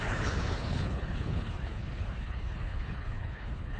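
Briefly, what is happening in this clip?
Airliner's turbofan engines at takeoff thrust, heard from inside the cabin, over the deep rumble of the takeoff roll as the plane lifts off.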